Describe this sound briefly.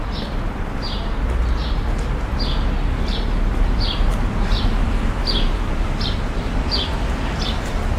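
Outdoor ambience during a walk: a steady low rumble of wind and distant traffic.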